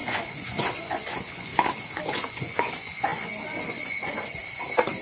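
A steady, high-pitched drone of insects, with a few sharp footsteps and faint voices.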